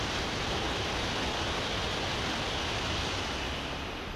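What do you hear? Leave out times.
Shinkansen trains (E6 and E5 series) passing through a station at about 308 km/h.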